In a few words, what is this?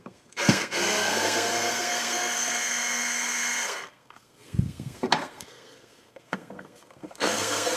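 power drill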